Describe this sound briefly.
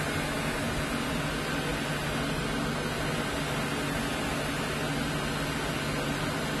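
Machinery of a running oil pyrolysis plant, its centrifugal blower fan among it: a steady, unchanging mechanical drone with a constant hum.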